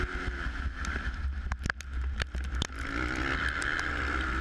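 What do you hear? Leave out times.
Motocross bike engine running hard through a race start and the laps after it, recorded on the bike's onboard camera, with a heavy low rumble and many short knocks from the rough track.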